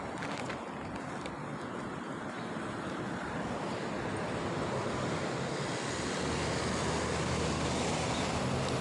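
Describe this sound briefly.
Road traffic noise with the steady hiss of passing vehicles.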